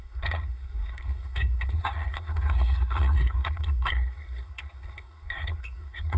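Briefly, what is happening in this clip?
Golf cart moving off and driving slowly, heard from a camera mounted on the cart.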